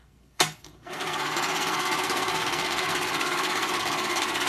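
A sharp click about half a second in. From about a second in, a four-thread serger (overlocker) runs steadily at speed, stitching and trimming the raw edge of a knit cuff into a seam.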